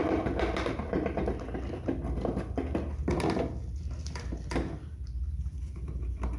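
A rabbit chewing on a wooden and woven-grass chew toy: a quick, uneven run of small crunching clicks, with a few louder crunches among them.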